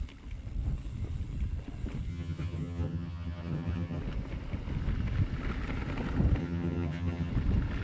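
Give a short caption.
Mountain bike descending a dirt forest trail. Tyre noise on dirt, with frequent knocks and rattles from the bike over bumps, and wind buffeting the microphone.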